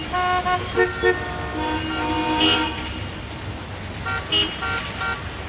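Several car horns honking at different pitches, in short beeps and a few longer blasts, over a steady low rumble of traffic.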